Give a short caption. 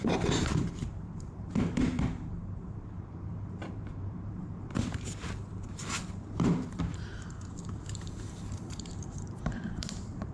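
Clear plastic packing tape on a small cardboard box being slit with a blade and pulled loose: irregular scraping, tearing and crinkling, with knocks of the cardboard being handled.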